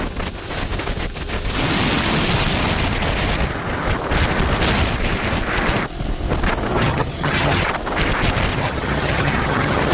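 Heavy wind buffeting on the microphone of a camera riding on a moving moped, with the moped's small engine running underneath.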